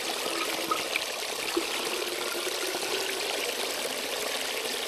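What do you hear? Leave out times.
Filtered water trickling in a steady stream from a squeezed Katadyn soft-flask filter into a plastic Nalgene bottle.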